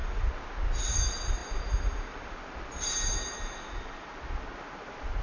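Altar bell rung twice, about two seconds apart, each ring a bright high chime fading over about a second, marking the elevation of the consecrated host; a low rumble runs underneath.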